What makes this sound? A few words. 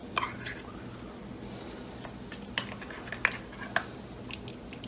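stirring utensil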